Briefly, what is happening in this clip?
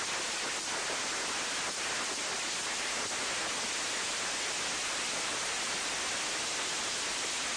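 Loud, steady hiss of compressed air rushing out of a duct-cleaning air-whip hose inside sheet-metal ductwork.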